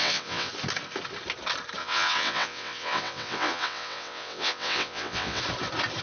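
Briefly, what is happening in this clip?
A large cardboard shipping box being handled and unpacked: packaging crinkling and rustling, with scattered sharp clicks and light knocks of cardboard.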